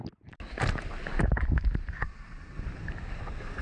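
Water rushing and splashing as a surfer paddles into a small wave and rides it. The rush comes in about half a second in and carries on strongly, with low thumps of wind and water on the microphone.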